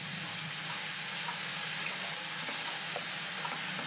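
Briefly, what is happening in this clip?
Frozen minced beef frying with onions in a stainless steel stockpot: a steady sizzle as it gives off steam, while a wooden spoon stirs it, scraping and tapping against the pot now and then.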